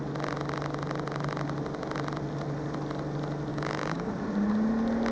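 Boat outboard motor running steadily under way, then throttled up about three and a half seconds in: its pitch rises and it gets louder, then holds at the higher speed.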